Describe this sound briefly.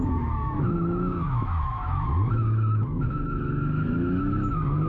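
Twin-turbo 2JZ inline-six in a Nissan 240SX S13, heard from inside the cabin, revving up and down over and over as the car drifts, with the tyres squealing almost without a break.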